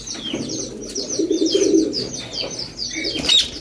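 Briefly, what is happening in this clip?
Pigeons cooing in low repeated phrases over constant high chirping of small birds.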